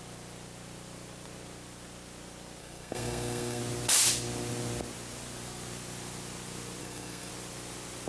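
A single sharp crack from a high-voltage spark source firing in an acoustic scale model, about three and a half seconds in: the impulse used to measure the model's reflections. A steady electrical hum starts just before it.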